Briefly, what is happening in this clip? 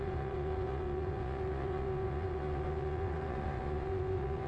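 Racing jet boat's engine running hard, heard from the cockpit.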